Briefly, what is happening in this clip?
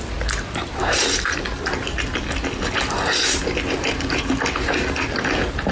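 Close-miked eating of saucy noodles: wet slurping as strands are sucked in, with chewing and lip smacks, and now and then a louder slurp.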